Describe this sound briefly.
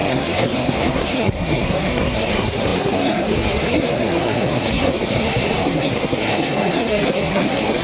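Steady rush of wind over the onboard camera microphone of a radio-controlled FPV plane in flight.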